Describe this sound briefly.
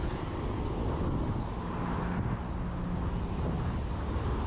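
Road traffic passing steadily, with wind rumbling on the microphone.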